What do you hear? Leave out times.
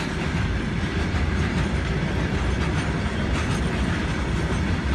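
Indian Railways covered goods wagons rolling past close by in a long freight train: a steady, loud rumble with the wheels clacking over the rail joints.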